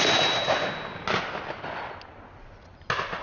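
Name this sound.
rifle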